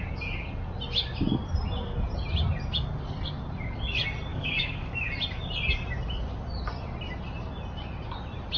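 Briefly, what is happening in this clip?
Small backyard songbirds chirping in many short, quick calls throughout, over a steady low background rumble.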